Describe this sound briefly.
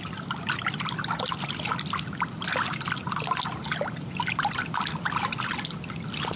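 Water trickling and bubbling: a continuous patter of many small droplet plinks and bubbles.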